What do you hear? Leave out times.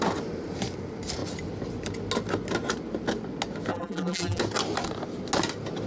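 Shrink wrap being slit with a box cutter and peeled off a cardboard trading card box: irregular crinkling of plastic with sharp clicks and taps from handling the box.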